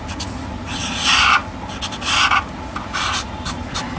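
Felt-tip marker stroking on paper, in three short spells of scratching strokes, the loudest about a second in.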